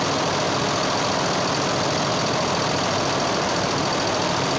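Multi-needle embroidery machine stitching at speed: a loud, steady, rapid mechanical clatter from the needle bar driving the needles through the fabric.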